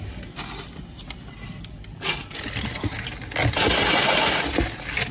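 Rustling and crinkling of a snack bag or paper being handled, loudest about three and a half seconds in, with a sharp click just after.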